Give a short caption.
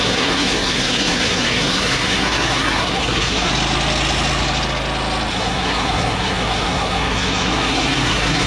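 Lucas Mill 618 sawmill, driven by a Briggs & Stratton Vanguard 18 HP V-twin engine, running steadily at working speed while its circular blade saws through a lodgepole pine log.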